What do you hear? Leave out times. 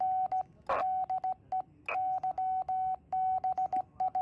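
Morse code being sent on a Yaesu transceiver in CW mode: its sidetone beeps on and off at one steady pitch as the hand key is worked.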